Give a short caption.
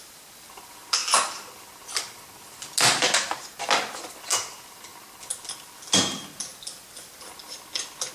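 Irregular light clicks and small metallic knocks of the Kawasaki KVF 300 carburetor's parts and float bowl being handled as it is taken apart by hand, with a few louder knocks among them.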